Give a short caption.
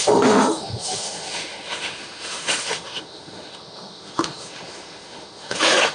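Surgical drapes being pulled off and rustling.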